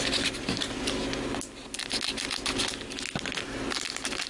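A collectible eraser blind pack being crinkled and torn open by hand: a run of quick, sharp crackles and rips, with a short lull about one and a half seconds in.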